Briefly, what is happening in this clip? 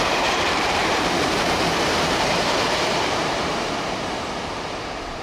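Meitetsu express train passing through a station at speed.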